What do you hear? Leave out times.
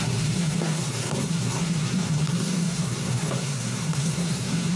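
Food sizzling in a hot pan or on a grill, a steady hiss with scattered small crackles and taps over a steady low hum.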